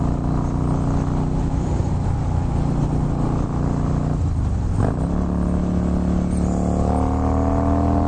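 Harley-Davidson Fat Boy S V-twin engine running steadily at cruising speed. About four and a half seconds in, the engine note dips briefly, then climbs steadily as the bike accelerates.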